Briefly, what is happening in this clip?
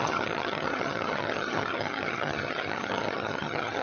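Heavy tropical rain falling steadily on a wet road and roofs, an even hiss throughout.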